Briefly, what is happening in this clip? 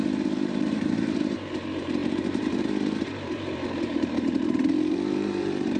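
Dirt bike engine running at low speed on single track, the revs rising and falling as the throttle is worked.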